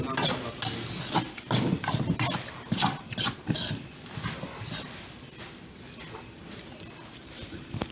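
Clinks and scrapes of a utensil against a steel pan of egg rice as it is scooped out: a quick run of sharp knocks over the first few seconds, then quiet but for a single click near the end.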